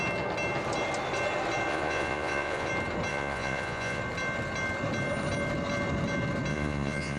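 Heavy Union Pacific grain train hauled by GE AC diesel locomotives, approaching but not yet close. A steady rumble carries several high, held tones over it, and a lower tone comes in near the end.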